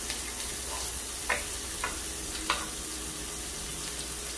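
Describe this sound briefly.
Sliced pork sizzling on an electric tabletop grill plate: a steady frying hiss.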